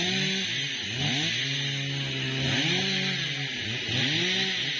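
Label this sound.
chainsaw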